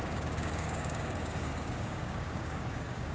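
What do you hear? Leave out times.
Heavy diesel engines of a farm tractor and a lorry running under load as the tractor tows the lorry through a muddy field.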